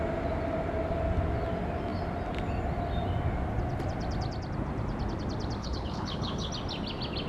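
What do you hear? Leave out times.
Hamburg U-Bahn train running on the elevated line: a steady hum with a faint tone slowly rising in pitch.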